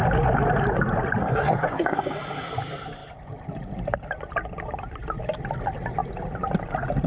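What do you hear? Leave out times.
Scuba diver breathing underwater through a regulator.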